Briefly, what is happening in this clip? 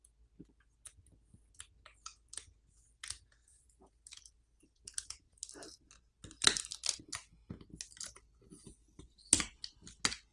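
Adhesive pull tabs being peeled off a smartphone battery to release it: scattered crackling and crinkling.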